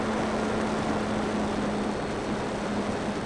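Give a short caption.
Electric motor and propeller of a Multiplex FunCub RC plane in flight, heard from its onboard camera.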